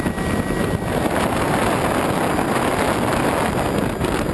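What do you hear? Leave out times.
Heavy wind rushing over the camera microphone of a foam FPV model plane in flight, mixed with the steady run of its electric motor and propeller.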